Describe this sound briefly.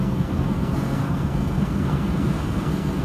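BMW 335i's N54 twin-turbo inline-six, fitted with upgraded 19T turbos, pulling at full throttle at high rpm in fourth gear, heard from inside the cabin, its pitch climbing.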